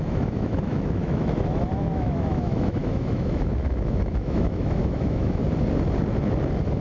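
Motorcycle riding at road speed, heard from a helmet-mounted microphone: a steady low roar of wind buffeting the mic over the drone of the engine and tyres.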